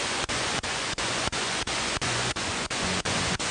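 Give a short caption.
Spirit box (ghost-box radio) sweeping through stations.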